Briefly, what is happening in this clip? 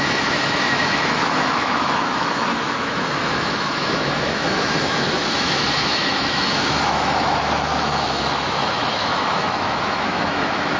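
Steady road traffic noise from passing cars, with jet airliner engine noise mixed in.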